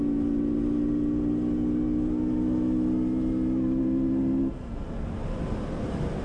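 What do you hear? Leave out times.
KTM 200 Duke's single-cylinder four-stroke engine, fitted with a K&N air filter, running at steady revs under way.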